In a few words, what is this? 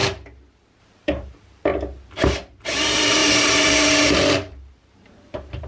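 electric screwdriver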